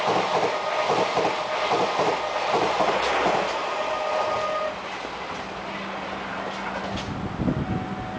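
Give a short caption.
Twilight Express sleeper train, locomotive-hauled, running through the station at speed.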